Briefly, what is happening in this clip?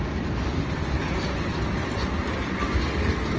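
Kiddie motorcycle carousel ride turning: a loud, steady rumble with a light clatter from the rolling steel-plated platform.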